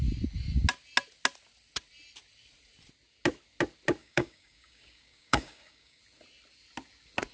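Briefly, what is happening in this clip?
Knife chopping food on a wooden cutting board.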